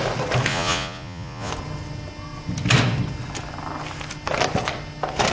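Papers and photographs being handled and shifted about, with one sharp tap about two and a half seconds in.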